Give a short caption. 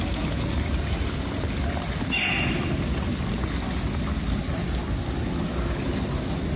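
Rainwater runoff pouring and trickling steadily into a pond.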